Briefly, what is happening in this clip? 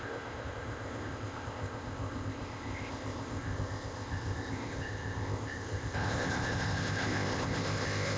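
VIA Rail passenger train led by a GE P42DC diesel-electric locomotive passing close.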